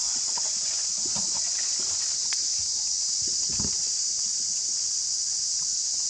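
Steady high-pitched drone of insects chirring, with soft rustling and light footfalls in dry leaves and grass; a slightly louder rustle about three and a half seconds in.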